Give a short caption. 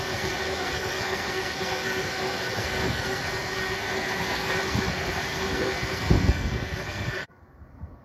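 Class 390 Pendolino electric train passing close by: a steady rushing roar with a held hum and a few low thumps.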